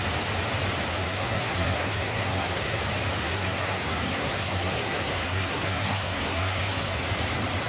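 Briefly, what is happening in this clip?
Mountain stream rushing in small cascades over and between boulders: a steady, even rush of water.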